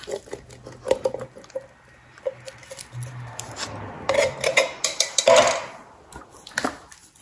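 Tins of sausage and beans being emptied into a cooking dish: soft squelches, light metal clicks and scrapes, and one sharp knock a little past halfway, the loudest sound.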